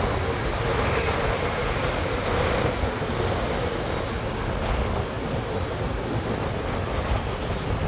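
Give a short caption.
Motorcycle running at road speed in city traffic.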